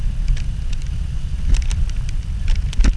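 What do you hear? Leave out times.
Wind rushing over an action camera's microphone during a fast downhill bicycle ride, with irregular rattles and knocks from the bike jolting over cobblestones.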